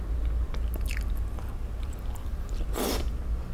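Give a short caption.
Close-miked chewing of food.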